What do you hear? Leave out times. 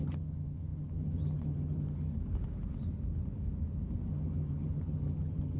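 Car driving in city traffic: a steady low rumble of engine and road noise.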